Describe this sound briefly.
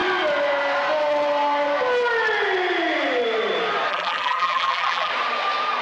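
A basketball being dribbled on a hardwood gym floor during live play, with spectators' shouting and chatter echoing in the gymnasium.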